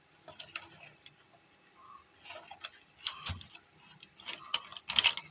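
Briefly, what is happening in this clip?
Scattered clicks and light knocks of wire-harness connectors being worked loose and unplugged from a home theatre amplifier's front panel board.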